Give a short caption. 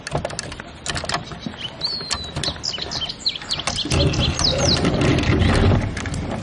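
Clicks and knocks of a diecast front-loader garbage truck model being handled as its forks and arms are worked.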